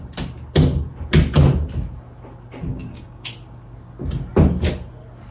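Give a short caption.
Someone rummaging off to the side for a set of Allen keys.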